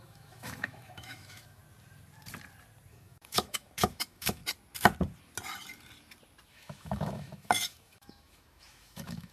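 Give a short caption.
Cleaver cutting cauliflower and other vegetables on a wooden chopping board: scattered knocks and taps.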